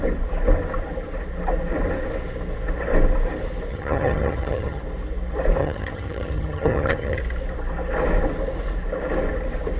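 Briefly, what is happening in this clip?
An inflatable motorboat's engine runs steadily underway, with water slapping and splashing against the hull on the chop.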